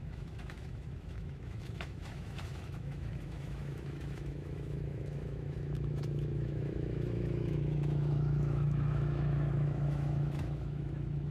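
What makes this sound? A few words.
vehicle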